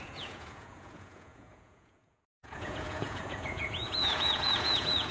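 A songbird singing: a few quick gliding whistled notes that fade out into a brief silence about two seconds in. The sound returns with a hiss and near the end a fast run of about ten sharp, repeated whistled notes.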